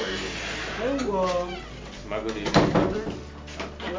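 A person's voice making wordless exclamations: a drawn-out call that bends in pitch about a second in, and a louder outburst near three seconds.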